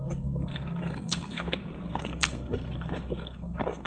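Close-up mouth sounds of a man chewing a mouthful of spaghetti in tomato sauce: wet smacks and clicks, with a noodle strand drawn in near the end.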